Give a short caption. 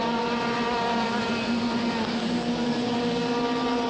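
IAME X30 125cc two-stroke racing kart engines running on the circuit, a steady engine note whose pitch drifts gently up and down as the karts lap.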